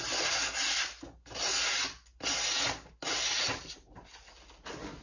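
Freshly sharpened WoodRiver No. 5-1/2 bench plane iron slicing through a sheet of paper as a sharpness test: about five quick strokes, each a dry hiss under a second long, then fainter paper rustling near the end.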